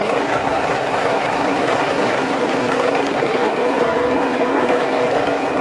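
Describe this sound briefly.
PC250 plastic crusher running, its electric motor and cutting rotor giving a continuous steady hum with a clear steady tone.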